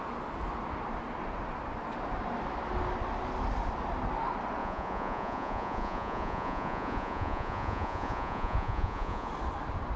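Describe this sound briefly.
Tram running along its tracks.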